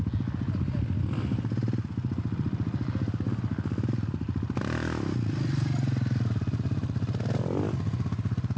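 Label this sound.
quad engine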